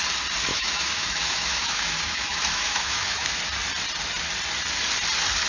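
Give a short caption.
Sauce-glazed chicken breasts sizzling steadily in an oiled frying pan, with a few faint clicks of a fork against the pan.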